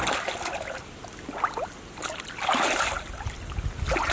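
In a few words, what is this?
water splashing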